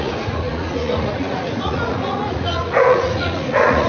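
A dog barks twice, about three seconds in and again just before the end, over steady background chatter.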